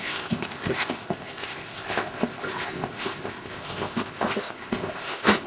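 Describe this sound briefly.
Irregular knocks, taps and shuffling noises in a small room, over a faint steady low hum.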